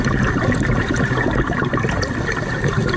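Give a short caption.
Scuba diver breathing through a regulator, heard through the camera's underwater housing.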